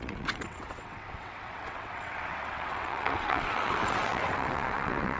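A car passing in the street: its tyre and engine noise swells, is loudest about three and a half to four and a half seconds in, then begins to fade.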